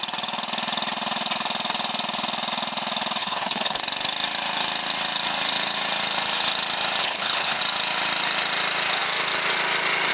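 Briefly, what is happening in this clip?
Wheel Horse 701 garden tractor's single-cylinder engine running steadily under load as it pulls a plow through garden soil.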